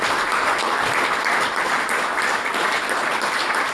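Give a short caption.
Audience applauding: many hands clapping, breaking out suddenly a moment in and continuing steadily.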